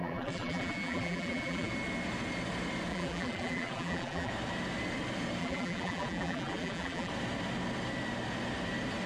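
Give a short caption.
Steady engine and wind noise of an aircraft in flight, heard from on board, with a thin high whine that wavers slightly in pitch over a low steady hum.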